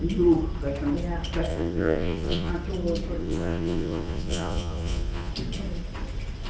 Skladiščna ulica, Sežana, Slovenija - Train stop and departure
Regional Train Trieste IT- Ljubljana SLO, Train Station Sežana At 9: 57.
Recorded with ZOOM H5 and LOM Uši Pro, Olson Wing array. Best with headphones.